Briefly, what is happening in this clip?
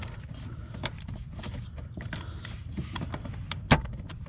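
Cordless electric ratchet whirring on a door hinge bolt.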